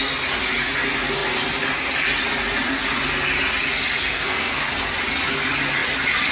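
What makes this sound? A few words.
pouring water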